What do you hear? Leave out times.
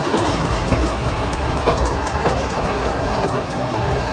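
Diesel railcar running along the track, heard from inside the driver's cab: a steady rumble with the wheels clicking over rail joints at uneven intervals.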